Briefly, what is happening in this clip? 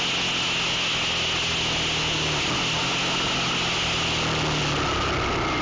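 Suzuki SV650 V-twin motorcycle engine under way.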